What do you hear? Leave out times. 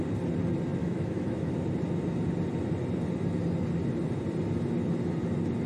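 Steady cabin noise of an Airbus A320 airliner in flight, heard from a window seat: engine and rushing-air noise, with a faint low steady hum underneath.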